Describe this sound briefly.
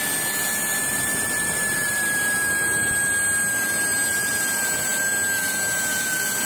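High-speed turbine handpiece spinning a diamond burr as it drills into a topaz: a steady high whine with a hiss, its pitch dipping slightly several times.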